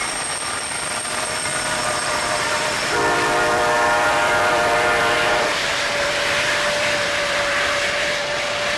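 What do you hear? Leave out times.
A train passing close with its locomotive air horn sounding.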